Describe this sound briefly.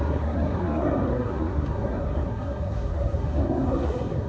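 Piper PA-28R-200 Arrow's four-cylinder engine and propeller droning overhead, the pitch dropping in steps as it passes and the sound slowly fading away. A couple of sharp clicks are heard early on.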